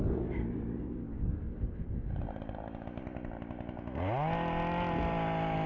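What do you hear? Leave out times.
Petrol chainsaw cutting a fallen branch.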